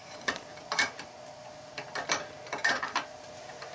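Irregular metal clinks and knocks as a fitting is set down and shifted on the steel bed of a wood lathe, over a faint steady hum.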